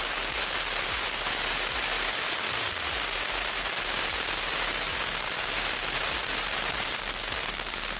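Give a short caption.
Funke Silbercracker fountains burning.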